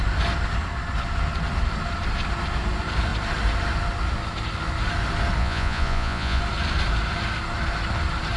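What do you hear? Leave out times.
Honda PCX125 scooter's single-cylinder engine: a faint low hum with the scooter standing.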